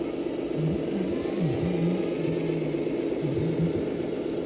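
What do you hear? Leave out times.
1/14-scale RC tipper trucks driving past, their motor drive running with a steady hum and a lower whine that rises and falls as the throttle changes.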